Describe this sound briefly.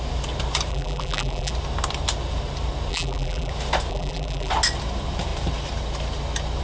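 Scattered sharp metallic clicks and small rattles from the buckle and adjusters of a four-point racing harness being handled, over a low steady rumble in the car's cabin. A few of the clicks are louder than the rest.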